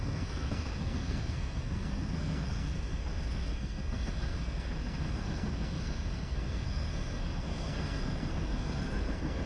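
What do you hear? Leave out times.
A freight train's cars rolling steadily past on steel rails at close range: a continuous loud rumble of wheels on track.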